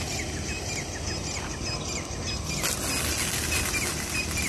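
Small birds chirping over and over in short, falling notes, over a low outdoor rumble. A brief sharp noise about three seconds in.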